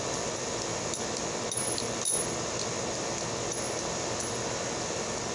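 Balisong (butterfly knife) handles clicking lightly several times as it is flipped, the loudest click about two seconds in, over a steady background noise.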